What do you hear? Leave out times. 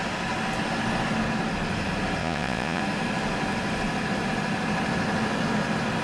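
A truck driving along a highway, heard from inside the cab.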